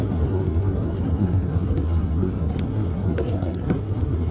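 Steady low rumble of a vehicle driving along a road: engine and tyre noise with wind on the microphone.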